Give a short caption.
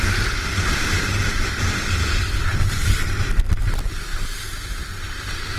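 Wind rumbling over a kitesurfer's action-camera microphone, with the hiss of the kiteboard planing over choppy water.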